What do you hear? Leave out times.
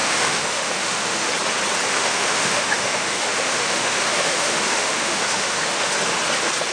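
Small rocky forest stream rushing and splashing over boulders, a steady wash of water noise.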